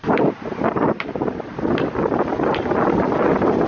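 Wind buffeting the camera microphone, starting abruptly just after the start, with three sharp knocks spread through it.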